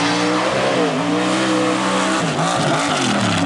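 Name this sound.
truck engine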